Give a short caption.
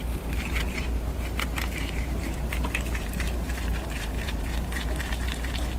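Prairie dogs chewing fresh grass: quiet, quick crunching and crackling bites.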